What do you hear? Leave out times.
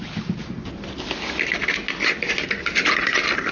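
Steel pulley parts and hand tools being handled on a wooden workbench.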